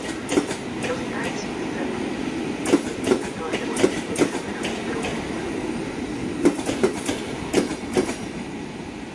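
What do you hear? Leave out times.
Wheels of a locomotive-hauled train of passenger coaches clicking over rail joints in quick succession as it rolls out.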